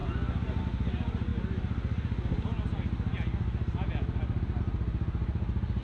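An engine idling steadily with an even, fast low pulse, with voices in the background.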